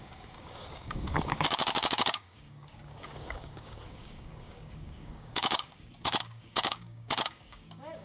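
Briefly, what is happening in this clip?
Gas blowback MP7 airsoft submachine gun firing on full auto.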